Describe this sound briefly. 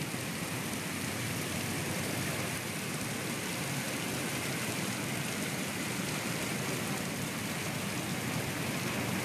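Water cascading down an artificial rock wall and splashing into a pond: a steady, even rush.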